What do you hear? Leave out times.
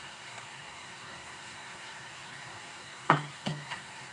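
Metal ladle knocking and scraping against a large metal cooking pot as a rice-and-vegetable mixture is stirred.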